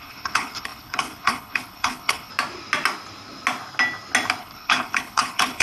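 Metal spoon clicking against a white ceramic bowl as it beats yogurt and egg yolk together into a soup liaison, a steady run of sharp clicks about three a second.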